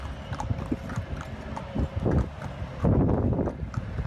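A carriage horse's hooves clip-clopping on a paved street at a steady walking pace, two to three strikes a second. A louder burst of noise comes just before three seconds in.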